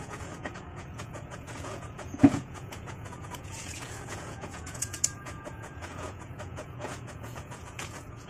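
Hand work on a wooden rack: a plywood panel and a tape measure being handled, with light clicks and taps and one sharp knock about two seconds in, over a steady low background rumble.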